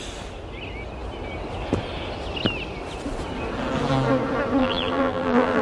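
Swarm of bees buzzing, growing louder through the second half. A few short bird chirps sound over it.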